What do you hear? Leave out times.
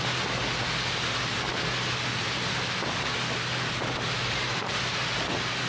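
High-speed catamaran ferry (Marinteknik CPV 36m) running past at speed: a steady rushing hiss of wake and wind over a constant low engine drone.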